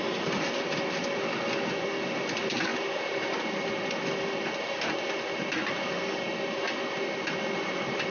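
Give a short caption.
Steady hum and whir of network switches' cooling fans, with a few sharp clicks and knocks scattered through it.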